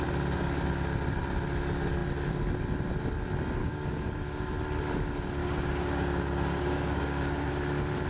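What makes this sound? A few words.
outboard motor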